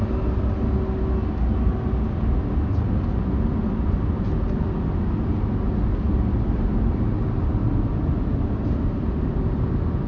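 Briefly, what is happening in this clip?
Steady mechanical background noise of shop machinery: a low hum with a faint higher whine, and a few faint clicks.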